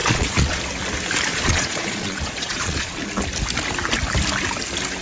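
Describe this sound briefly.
Bubbling and trickling water, thick with small crackles and pops.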